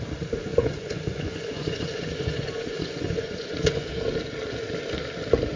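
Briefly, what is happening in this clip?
Yogurt-marinated chicken sizzling and bubbling steadily in hot ghee with caramelized onions in a pressure cooker, with a few sharp knocks of a utensil against the pot.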